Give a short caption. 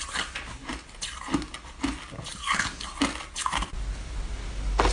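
Close-miked biting and chewing of compacted white shaved ice, a dense, irregular crunching and crackling.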